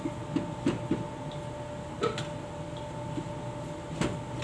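Plastic blender jar and lid being handled and fitted: several short clicks and knocks, the sharpest about two seconds in and near the end, over a steady background hum. The blender motor is not running.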